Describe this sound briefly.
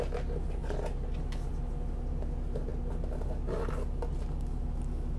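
Beagle nosing and biting at a clear plastic treat container on a tile floor, trying to get a treat out: scattered plastic clicks and knocks.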